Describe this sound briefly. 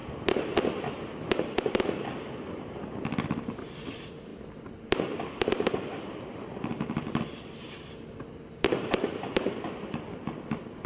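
300-shot fireworks cake firing in quick succession: a dense run of sharp bangs as shots launch and burst, with crackling between them.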